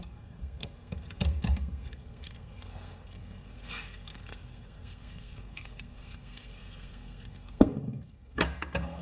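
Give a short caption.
Irregular metallic clinks and light knocks of pressure-washer plunger pump parts being handled and fitted together on a workbench.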